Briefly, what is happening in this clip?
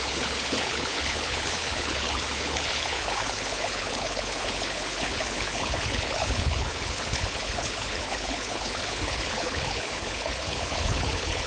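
Shallow creek running over rocks, a steady rush of flowing water, with a few brief knocks.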